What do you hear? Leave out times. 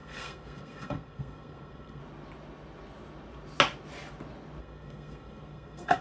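Chef's knife cutting through a cucumber and knocking onto a cutting board.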